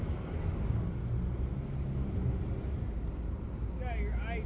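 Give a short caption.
Street traffic: a steady rumble of bus and car engines with tyre noise.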